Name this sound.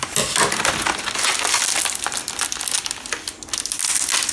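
bubble wrap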